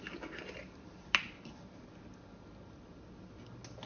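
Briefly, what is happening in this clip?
Metal food can knocking against an enamelled pot as canned corn is tipped in.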